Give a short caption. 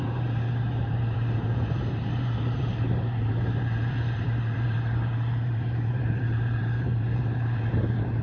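Gleaner R55 combine harvesting wheat.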